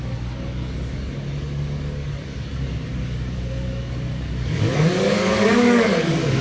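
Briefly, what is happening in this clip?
Two sport motorcycles running at the drag strip start line.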